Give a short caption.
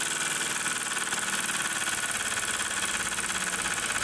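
Mamod SP6 toy stationary steam engine running fast, the rapid even beat of its single cylinder under a hiss.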